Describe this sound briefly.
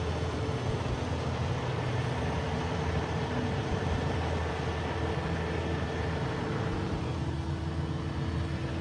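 Steady vehicle noise: engines running with a continuous low hum and road noise, with no distinct events.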